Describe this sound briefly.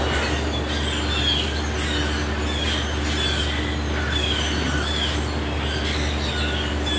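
A large flock of blackbirds calling from the treetops: a dense, continuous chatter of many short overlapping chirps, over a steady low hum.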